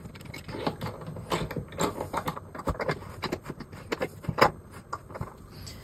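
Metal microphone boom arm and its desk clamp being handled and fitted: irregular clicks, knocks and light rattles, the sharpest about two-thirds of the way through.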